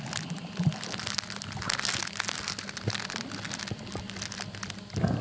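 Underwater sound picked up through a camera's soft waterproof pouch over a coral reef: a dense, rain-like crackle of small clicks over a steady low hum, with a rush of water about one and a half seconds in and a low surge of water movement near the end.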